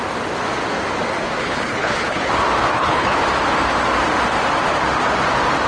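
Steady outdoor noise, a rushing hiss over a low rumble, that jumps louder at a cut about two and a half seconds in.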